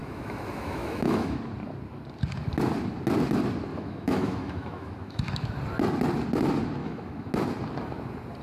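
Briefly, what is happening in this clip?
Aerial fireworks shells bursting overhead.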